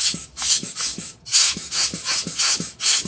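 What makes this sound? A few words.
air blower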